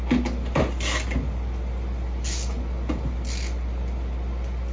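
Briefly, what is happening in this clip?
Hand screwdriver driving screws into a wooden step box.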